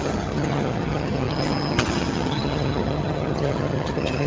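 Badminton rally: a couple of sharp racket strikes on the shuttlecock and brief high shoe squeaks on the court mat, over steady hall noise.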